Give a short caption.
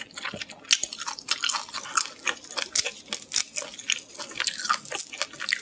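Close-up chewing of salt-grilled shrimp.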